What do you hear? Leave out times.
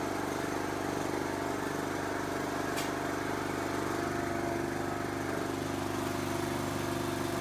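Cub Cadet riding mower's engine running at a steady speed.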